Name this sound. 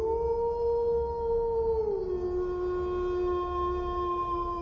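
howl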